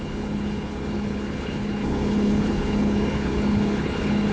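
A steady low hum with a fainter high tone above it, slowly growing louder.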